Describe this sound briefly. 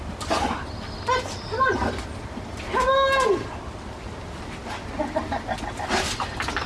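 Rottweiler giving short, high-pitched excited barks and yips at intervals while working at heel.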